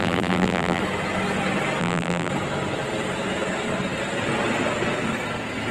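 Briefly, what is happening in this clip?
AH-64 Apache attack helicopter flying low overhead.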